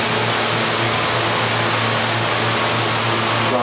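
Steady rushing fan noise with a constant low hum underneath, unchanging throughout.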